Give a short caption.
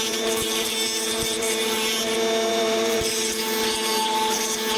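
Dremel rotary tool running with a steady whine, its bit grinding against the inside of a walnut shell to smooth the cut basket; the rough grinding noise swells and eases as the bit is pressed in and moved around.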